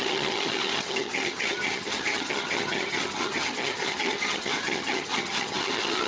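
Food processor motor running steadily while chopping chunks of sofrito vegetables. Through the middle there is a rapid knocking of pieces thrown against the bowl by the blade.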